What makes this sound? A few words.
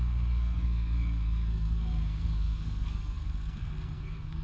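car engine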